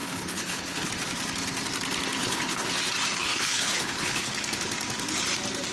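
Magic-carpet conveyor ski lift running: a steady motor hum with a fast, even rattle, the hum dropping away about two and a half seconds in. Skis then hiss across the snow as the rider slides off the end of the belt.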